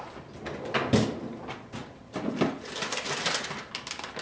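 Refrigerator freezer drawer pulled open on its slides with a knock about a second in, then frozen packages knocked about and a plastic bag of frozen food rustled as it is pulled out.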